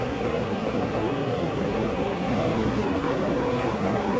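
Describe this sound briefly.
Dometic AFMD30121A RV furnace running on a new OEM control board: a steady rushing noise of the blower fan and burner as it fires up. The old board was corroded, which is why the furnace had not been sparking.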